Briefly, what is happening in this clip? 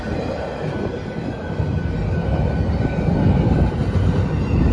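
Empty intermodal cars of a passing BNSF freight train rolling by on the main line: a steady rumble and wheel clatter on the rails.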